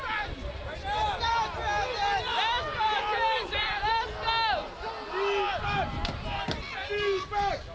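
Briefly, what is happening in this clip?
Many voices shouting and calling over one another from the football sideline.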